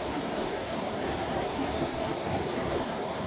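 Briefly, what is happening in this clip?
Mountain stream cascading over granite boulders and rock slabs: a steady, unbroken rush of white water.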